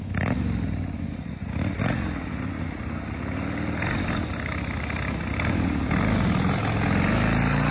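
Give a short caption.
1979 Harley-Davidson Ironhead XLS 1000cc V-twin running as the chopper rides past, its pitch rising again and again as it accelerates through the gears.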